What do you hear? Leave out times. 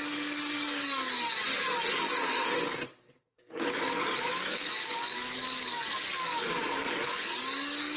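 Blendtec blender motor running with a Samsung Galaxy S7 Edge phone in the jar. It goes in three runs with short breaks between them: a brief burst.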